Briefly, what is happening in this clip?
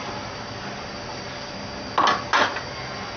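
Tableware being handled at a meal: three light clicks.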